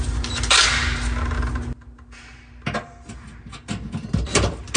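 A cordless drill-driver working at the screws of an oven bake element's terminal plate: a sharp click about half a second in, then a few clicks and several short bursts near the end as the driver engages the screws.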